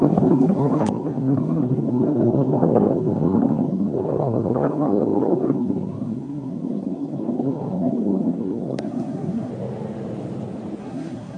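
Blue Origin New Shepard rocket's BE-3 engine at full power, heard from the ground as a low, rough rumble that fades gradually as the rocket climbs away.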